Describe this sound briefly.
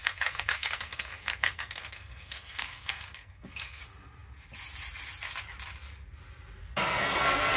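Aerosol spray paint can hissing in many short puffs.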